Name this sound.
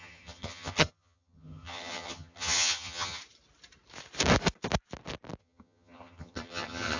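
snow scraping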